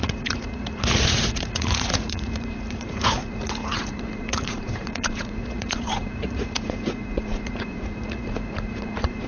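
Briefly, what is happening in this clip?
Close-miked chewing and crunching of a crisp churro.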